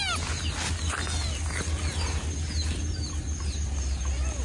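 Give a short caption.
Several kittens mewing.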